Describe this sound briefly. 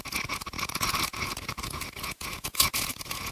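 Typhoon wind and rain buffeting the camera.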